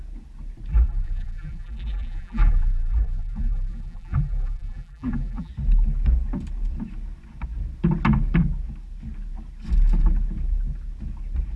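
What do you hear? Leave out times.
Choppy waves slapping against a small open boat's hull, with irregular low rumbling surges and scattered sharp knocks.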